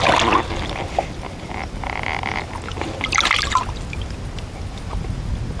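Water splashing and dribbling as a bass is let go over a boat's side into the lake, with a short splash at the start and a sharper one about three seconds in. A brief buzzy sound comes about one and a half seconds in.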